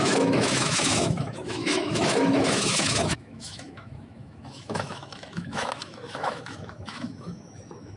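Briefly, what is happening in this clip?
Automatic pet-food weighing and pouch-packing machine running through its cycle.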